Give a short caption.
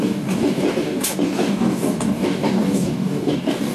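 Passenger train rolling along, heard from inside the carriage: a steady low rumble, with a few sharp clicks of wheels over rail joints.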